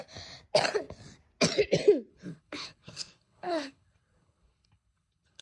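A person coughing hard: a string of about eight short, harsh coughs over the first four seconds, then a pause.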